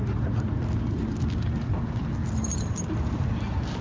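Outdoor background noise: a steady low rumble with a few faint clicks, and a brief high tinkling about two and a half seconds in.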